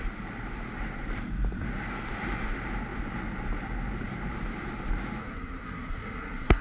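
Wind rushing over a helmet-mounted camera microphone as a Hanoverian horse gallops, with the rumble of its hoofbeats on a dirt track underneath. A sharp click comes just after the start and another near the end.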